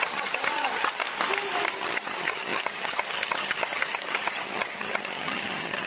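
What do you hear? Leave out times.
Table tennis rally: the ball clicking off bats and table in separate sharp strokes that echo in a large hall.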